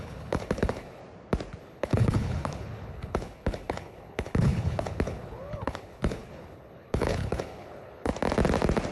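Fireworks finale: aerial shells bursting in quick volleys of sharp bangs with crackle, coming in clusters. The densest, loudest volley comes about eight and a half seconds in.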